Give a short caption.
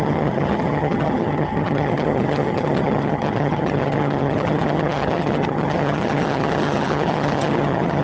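Yamaha two-stroke outboard motor driving a small boat under way.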